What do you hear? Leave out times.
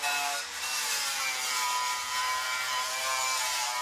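A handheld electric power tool runs on the Jeep's bodywork, its whine wavering in pitch.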